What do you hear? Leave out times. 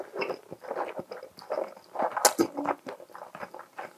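Close-miked chewing of a mouthful of soft chicken, egg and rice.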